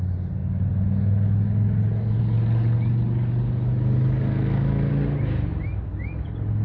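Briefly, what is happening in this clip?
Steady low engine hum of motor traffic.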